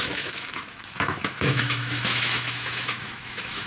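Plastic shrink-wrap foil crinkling and crackling as it is handled and scrunched up after being peeled off a boxed disc case. The crackles are busiest in the first second and a half, then thin out and grow quieter.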